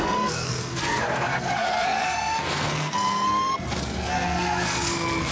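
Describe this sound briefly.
Police car sirens wailing over car engines revving hard in a high-speed car chase, with tyre skids.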